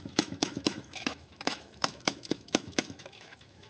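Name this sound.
ladle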